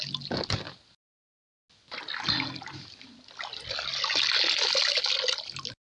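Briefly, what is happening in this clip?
Water splashing and trickling as a plastic mesh basket scoops azolla from the pond and the water drains back through the mesh, in two bouts with a short pause between.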